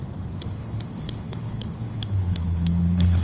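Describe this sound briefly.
A motor vehicle passes on the street.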